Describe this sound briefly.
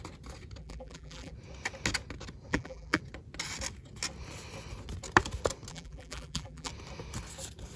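Paper and cardstock being handled.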